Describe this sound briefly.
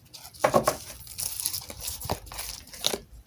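Tarot cards being handled and laid out on a satin cloth: repeated bursts of card stock rustling and sliding.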